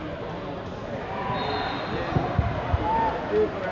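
Voices of many people chattering in a large hall, with a few dull thuds a little past halfway.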